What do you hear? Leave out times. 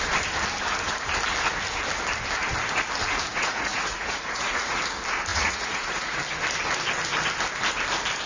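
Audience applauding: dense, steady clapping at an even level throughout.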